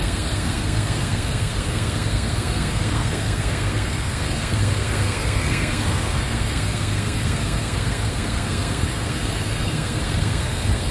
Lane, Mínshēng Rd, Danshui District - Air-conditioned pool
New Taipei City, Taiwan, 8 November 2012, 11:31